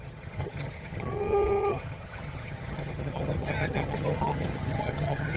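Wind rumbling on the microphone outdoors. A person's voice calls out once, holding one steady note for about half a second, about a second in.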